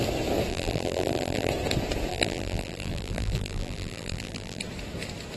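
Creeping lava flow with scattered faint crackles and ticks, as the cooling crust cracks and the shrubs in its path burn, over a steady low rumble of wind on the microphone.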